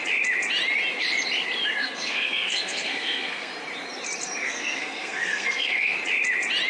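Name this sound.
songbirds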